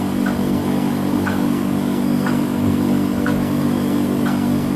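Clock ticking faintly, about one tick a second, over a steady low hum.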